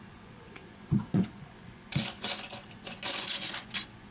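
Two sharp clicks, then a couple of seconds of rapid, scratchy clicking and scraping as a prying tool is worked along the edge of a Samsung Galaxy S8's heat-softened glass back cover to break its adhesive.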